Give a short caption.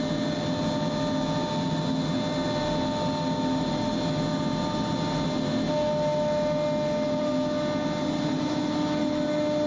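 MultiCam 5000 Series CNC router running: a steady, loud machine noise with high whines.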